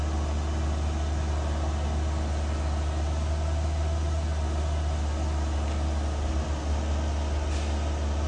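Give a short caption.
Kubota U55-4 mini excavator's diesel engine running steadily with a deep hum while the boom and bucket are worked.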